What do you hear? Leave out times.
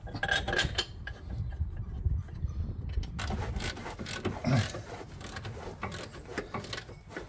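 Metal bolts being started into the steel cover plate of a van's front leaf spring and control arm mount: a few sharp metal clinks.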